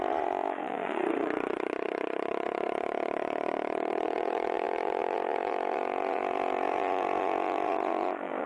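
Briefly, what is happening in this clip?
Honda Monkey 125's single-cylinder engine under way, heard from the rider's seat. It climbs in pitch as it pulls.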